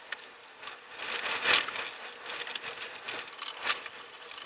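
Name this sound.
drill press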